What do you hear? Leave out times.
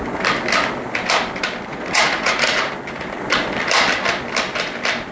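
A plastic 3x3x3 Rubik's cube being turned fast by hand during a speed-solve: its layers clicking and clacking as they snap round, in uneven bursts of quick turns with brief pauses between them.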